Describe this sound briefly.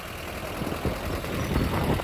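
Jeep driving slowly on a paved country road.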